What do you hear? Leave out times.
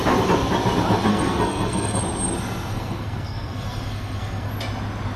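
Iyotetsu city tram (car 68) approaching and pulling in to a stop, its running noise growing louder over a steady low hum.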